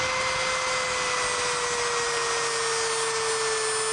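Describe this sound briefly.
Handheld angle grinder spinning up and grinding down a raised lip on a bike armrest bracket, its motor whine steady under the grinding noise.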